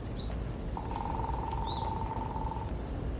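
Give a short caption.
Birds calling among the trees.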